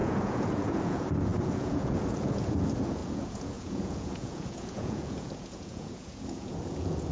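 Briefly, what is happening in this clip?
A thunderclap breaks suddenly.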